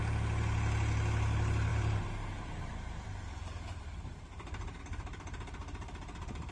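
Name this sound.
tractor engine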